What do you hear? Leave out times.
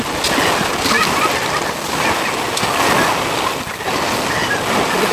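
Steady outdoor background noise that wavers in level, with no distinct events.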